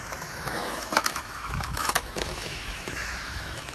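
Inline skate wheels rolling over concrete and up a ramp, with a few sharp clacks along the way and the loudest clack near the end as the skates hit the top edge of the ramp.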